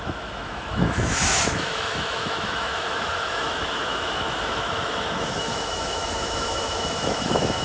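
Class 66 diesel locomotive drawing a container freight train slowly into the platform. The engine rumbles low, and a steady high-pitched squeal from the wheels and brakes sets in about one and a half seconds in, after a brief hiss.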